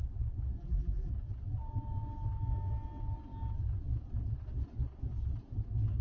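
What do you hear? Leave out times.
Express passenger train running.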